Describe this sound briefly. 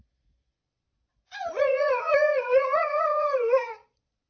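Alaskan malamute howling.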